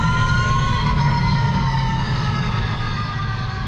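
Onboard sound of a self-driving electric race car at speed: a high, many-toned electric drivetrain whine, its pitch drifting slightly lower, over low road and wind rumble, fading out gradually.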